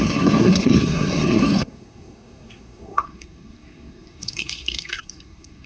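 Water bubbling at a boil around eggs in a lidded pot, which cuts off abruptly after about two seconds. Then near quiet, with a single click about three seconds in and a brief rustle near the end.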